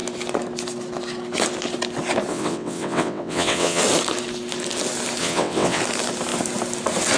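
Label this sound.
plastic wrap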